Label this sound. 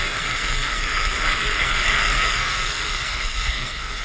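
snowboard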